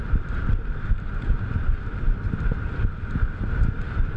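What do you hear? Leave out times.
Wind buffeting the microphone of a chest-mounted GoPro as a mountain bike is ridden along a trail, mixed with the rumble and rattle of the tyres and bike.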